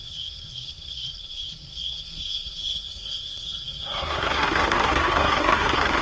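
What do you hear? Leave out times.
Crickets chirping in a steady even pulse.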